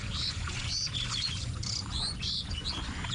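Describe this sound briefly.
Monsoon rain ambience on a walk.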